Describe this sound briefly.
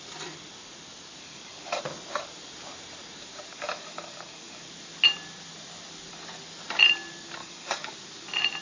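Metal spoon scraping and clinking in a pan and against a ceramic plate as a dry mix of nuts or seeds is spooned out, with scattered clicks and a few sharp ringing clinks of china.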